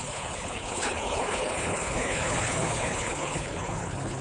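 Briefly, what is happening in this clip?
Steady roar of road traffic.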